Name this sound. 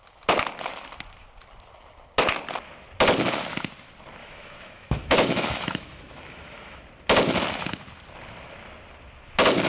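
pistol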